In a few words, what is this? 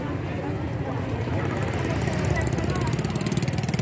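vehicle engine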